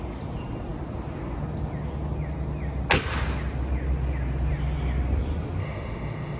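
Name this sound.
air rifle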